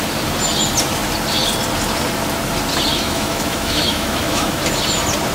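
Small birds chirping in short calls about once a second, with a couple of brief high whistles, over a faint low steady rumble of outdoor background noise.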